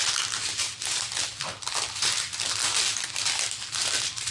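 Small clear plastic bags of diamond-painting drills crinkling as they are handled and shuffled, in a dense run of short, irregular crackles.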